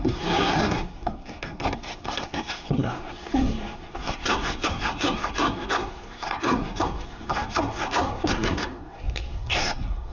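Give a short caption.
Wooden boards and plywood knocked, shifted and rubbed.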